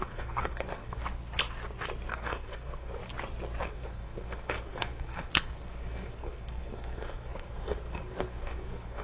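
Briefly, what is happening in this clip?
Close-miked chewing and biting of sauce-coated fried snacks, with irregular crunches and wet mouth clicks throughout. A steady low hum runs underneath.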